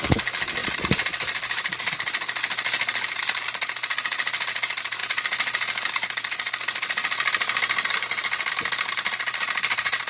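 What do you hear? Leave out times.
Battery-powered Thomas & Friends toy train engines running on plastic track.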